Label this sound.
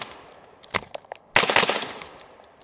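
rifle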